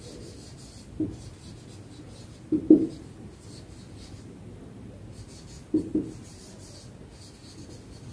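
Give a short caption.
Marker pen writing on a whiteboard: runs of faint, high scratchy squeaks as each word is written, with a few soft thumps in between.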